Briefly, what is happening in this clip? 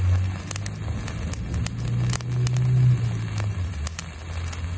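Red-hot iron ball sizzling and crackling as it sears into a chicken wing's skin, over a low hum.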